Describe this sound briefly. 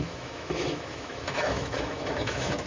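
Kitchen clatter of cookware and utensils: a handful of separate knocks and clinks.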